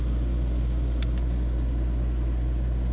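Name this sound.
air conditioner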